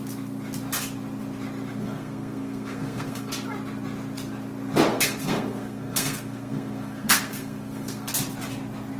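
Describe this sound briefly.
Clothes being pulled out of a dryer drum and dropped into a plastic laundry basket: irregular knocks and clicks over a steady low hum.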